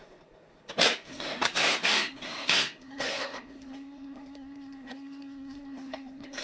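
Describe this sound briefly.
Plastic and rubber parts of a mini dirt bike rubbing and scraping as they are handled and fitted, with the seat being pressed into place.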